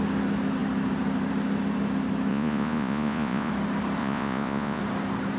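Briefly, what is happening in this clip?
Lamborghini Huracán's 5.2-litre V10 idling steadily, with a constant even drone and no revs.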